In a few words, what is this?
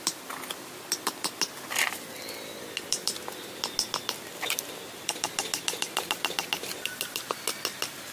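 knocking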